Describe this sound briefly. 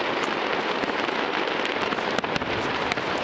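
Many fireworks going off at once.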